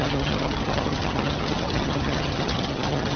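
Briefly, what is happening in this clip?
A fishing boat's engine runs steadily with a low, even hum under a constant rushing noise.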